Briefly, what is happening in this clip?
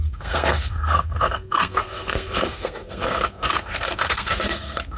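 Steel scissors snipping through a plastic-backed rub-on décor transfer sheet, in many short, irregular cuts.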